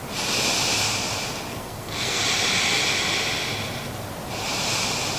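A woman's faint breathing close to a clip-on microphone: three long, airy breaths with short pauses between them, taken while holding a core exercise.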